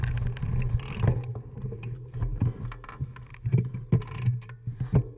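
Mountain bike rolling over a rough forest trail, heard from a handlebar camera: a steady low rumble with rattles and sharp knocks as the bike jolts over bumps. The sound fades away near the end as the bike slows to a stop.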